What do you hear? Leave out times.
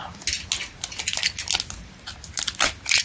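A foil trading-card pack being crinkled and torn at with the fingers: irregular crackles and short rips as the wrapper resists opening.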